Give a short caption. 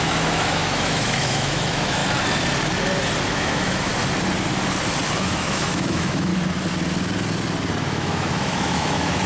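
Diesel truck engines running as heavy trucks pass in mixed road traffic with cars and motorcycles.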